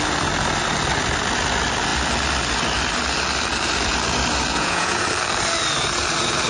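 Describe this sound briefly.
Saker 4-inch 20-volt battery mini chainsaw running steadily under load as its chain cuts down through a 3-inch branch.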